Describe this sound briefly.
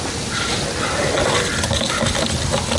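Wooden craft stick stirring and scraping a glue putty mixture in a small plastic cup.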